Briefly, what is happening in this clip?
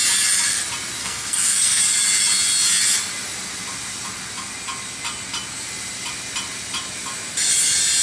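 Arc welding: a loud, steady crackling hiss in three long runs, each starting and stopping abruptly, with a handful of sharp taps in the quieter gap before the last run.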